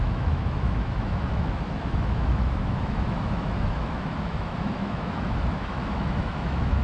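Steady city street noise: a continuous low rumble of road traffic with no distinct events.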